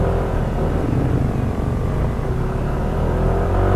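Yamaha NMAX 155 scooter's single-cylinder engine running under way over a low road rumble, picking up speed with its pitch rising near the end.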